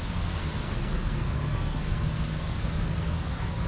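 Steady low background rumble with a faint hum, without any distinct knocks or clicks.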